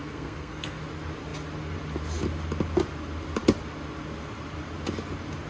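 Silicone spatula working a bowl of pudding folded with whipped cream in a plastic bowl: a few soft clicks, scrapes and knocks, the sharpest about three and a half seconds in, over a steady low hum.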